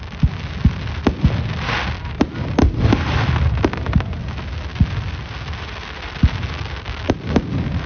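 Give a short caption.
Aerial fireworks bursting overhead: a rapid, irregular series of sharp bangs and crackles, packed closely together at times.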